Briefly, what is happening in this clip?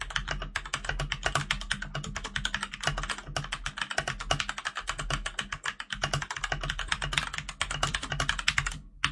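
Rapid, continuous typing on a plastic-framed Keychron K4 mechanical keyboard with Gateron Brown tactile switches: a dense stream of key clicks and clacks.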